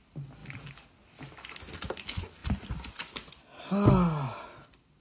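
Crinkling and rustling of plastic comic-book bags and corrugated cardboard packaging being handled and pulled apart. A short vocal exclamation falls in pitch about three and a half seconds in.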